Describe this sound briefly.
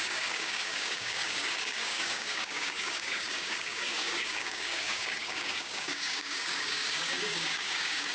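Marinated chicken pieces deep-frying in hot oil in a wok: a steady sizzle with fine crackling spatter.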